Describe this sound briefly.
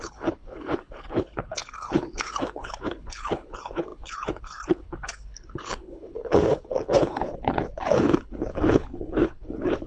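Close-miked biting and chewing of crisp, flaky pastry cookies: a dense, irregular run of crunching and crackling that goes on without a break.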